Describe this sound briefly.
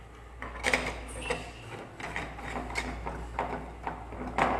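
Stainless-steel screw cap being twisted onto a glass water bottle: a string of irregular clicks and scrapes from the threads and from the bottle being handled.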